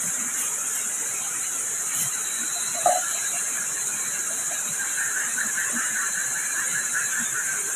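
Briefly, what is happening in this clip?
Steady high-pitched chorus of night insects in the forest.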